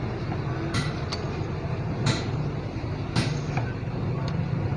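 Small metal compressor parts clinking as they are handled over a sheet-metal workbench: a sharp clink right at the start, then a few lighter clicks about a half, two and three seconds in, over a steady low background rumble.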